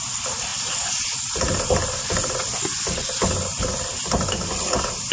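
Tomato-and-spice masala sizzling in hot oil in a pan, with fried onions just added. From about one and a half seconds in, a spatula scrapes and stirs it around the pan with irregular clicks and scrapes.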